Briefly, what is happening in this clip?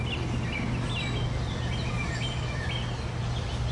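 Outdoor ambience.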